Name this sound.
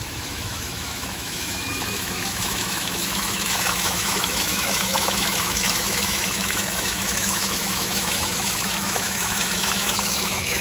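fountain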